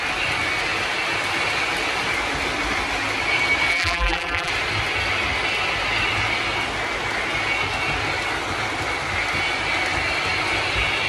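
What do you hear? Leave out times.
Lionel O scale model trains running on three-rail track, a steady whir of motor and wheels.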